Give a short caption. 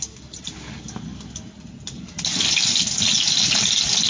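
Green chillies frying in hot oil in an aluminium kadai.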